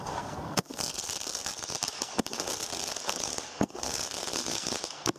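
Weco 'Feuersturm' small star battery firing, four sharp shots about a second and a half apart, with a steady hiss between them.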